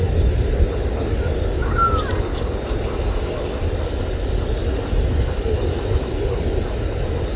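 Steady low outdoor rumble, with a brief faint falling squeak about one and a half seconds in.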